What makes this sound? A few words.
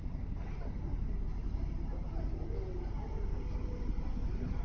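boat engine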